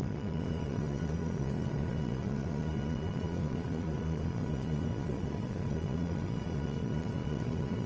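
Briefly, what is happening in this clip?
Embraer ERJ-145 cabin noise in the climb after takeoff: its tail-mounted Rolls-Royce AE3007 turbofans and the airflow give a steady low rumble with a thin, steady whine on top, unchanging throughout.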